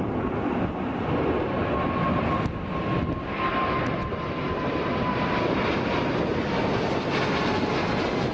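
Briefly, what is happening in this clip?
Boeing 777-300ER's twin GE90 turbofans on climb-out passing overhead: a steady jet roar with a whining fan tone that slowly falls in pitch as the aircraft goes by.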